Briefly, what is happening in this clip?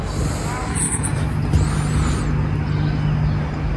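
Outdoor ambience: a steady low hum with a rumble beneath it, and a few faint bird chirps.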